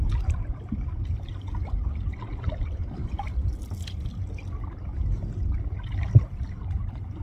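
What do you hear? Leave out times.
Water trickling and dripping around a paddled canoe, over a steady low rumble of wind on the microphone.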